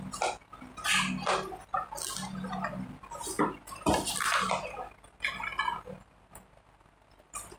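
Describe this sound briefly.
Scissors snipping through a sheet of paper in short, irregular cuts, with the paper rustling as it is turned.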